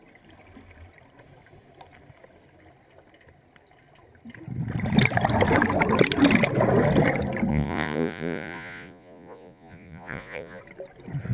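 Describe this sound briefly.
Scuba diver's exhaled bubbles gurgling past an underwater camera.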